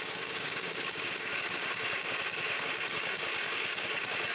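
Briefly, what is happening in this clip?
Tecumseh H50 5 hp single-cylinder flathead engine running steadily with a fast, even beat.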